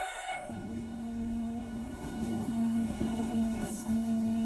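Indian Railways WAP-7 electric locomotive passing close by at speed: a brief high horn note right at the start, then a steady low hum over the continuous rumble of its wheels on the rails.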